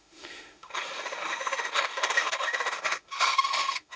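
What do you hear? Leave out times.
A small hand file rasping back and forth inside a hole in a powder-coated bracket, scraping the powder coating out.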